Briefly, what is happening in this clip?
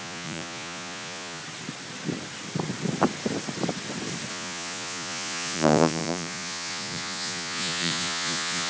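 Heavy hurricane rain pouring down in a steady hiss, with irregular gusts of wind buffeting the microphone in low rumbles.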